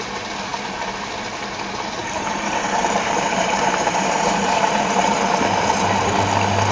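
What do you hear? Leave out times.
Whirlpool AWG 371 front-loading washing machine in its wash phase: the motor turns the drum while wet, sudsy bedding tumbles and water sloshes inside.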